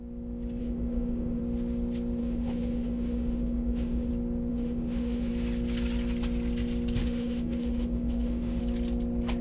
Hamm main station, the ICE train splits here. intense drone in cabin during train stop.
(tech: sony pcm d50, audio technica AT8022)